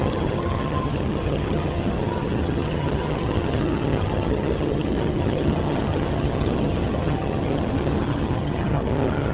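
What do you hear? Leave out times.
Steady rushing ambience of a large indoor shopping mall, with water running down an artificial rock waterfall and a constant wash of noise, under faint distant voices.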